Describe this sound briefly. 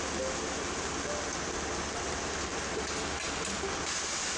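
Onions, peppers and tomatoes sizzling softly in a hot, lightly oiled stainless steel sauté pan, with a few light clicks of metal tongs against the pan.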